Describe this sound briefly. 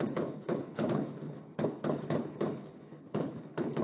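Many fireworks going off at once.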